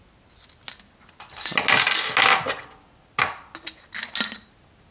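Small metal puzzle parts clinking and rattling against the glass of a Grecian bottle puzzle as it is handled: a few separate clinks, a dense rattle from about one and a half to three seconds in, then a few more clinks.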